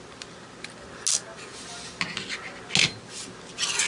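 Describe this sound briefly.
Plastic clips of a Samsung Galaxy J3's middle frame clicking and snapping as the case is pried apart and lifted off.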